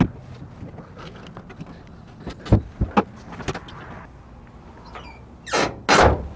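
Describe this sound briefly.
A 2002 Toyota Tundra's tailgate being put back on and shut: a few sharp metallic clicks as its support cables are hooked on.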